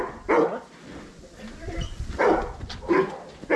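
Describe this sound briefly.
Dog barking repeatedly in short, sharp barks.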